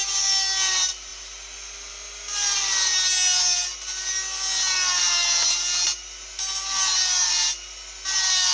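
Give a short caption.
Small power tool grinding: the motor runs steadily and its pitch wavers as the workpiece is pressed against it in short strokes, each giving a harsh rasp.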